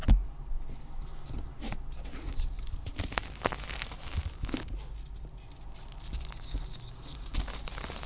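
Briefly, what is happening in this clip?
Hands digging into and squeezing loose gym chalk powder and crumbled lumps.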